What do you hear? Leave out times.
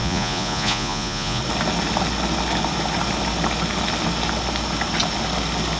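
Broth of a chicken-breast hot pot with mushrooms and napa cabbage bubbling at a steady boil in a wide pot, with a few sharper pops and clicks here and there.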